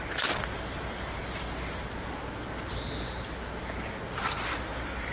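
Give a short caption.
A tinder bundle under dry twigs being lit: a few small clicks.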